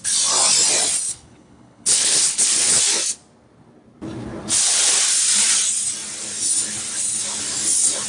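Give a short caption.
Gravity-feed paint spray gun hissing with compressed air as black paint is sprayed onto the truck body, in long passes that cut off sharply several times when the trigger is released.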